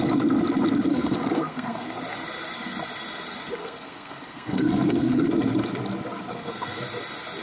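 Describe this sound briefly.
Scuba diver breathing through a regulator underwater. A high hiss of each inhale alternates with a louder, lower bubbling rumble of exhaled air, about six breaths in a slow, even rhythm.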